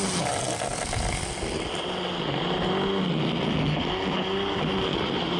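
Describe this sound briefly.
DeWalt DCST922B 20V cordless string trimmer running on its high speed setting: a steady electric motor whine with a hiss of spinning line.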